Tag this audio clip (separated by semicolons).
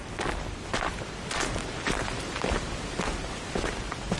footstep; footsteps; gravel; leaflitter; step; steps; walk; walking